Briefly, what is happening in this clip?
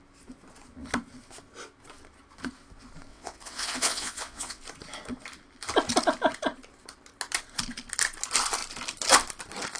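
Foil wrappers of Pokémon booster packs crinkling as packs are handled and opened.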